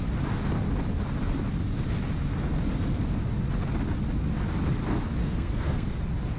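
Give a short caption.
Heavy, steady wind buffeting on the microphone while riding, with a faint engine hum underneath.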